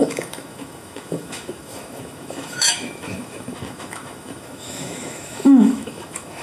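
Someone slowly chewing a mouthful of raw cucumber, with small mouth clicks, a sharp click about two and a half seconds in and a short hummed throat sound near the end.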